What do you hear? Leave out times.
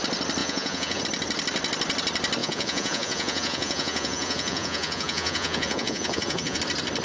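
Tracked hydraulic post pile driver's hammer pounding a steel post into the ground with a loud, continuous stream of rapid blows.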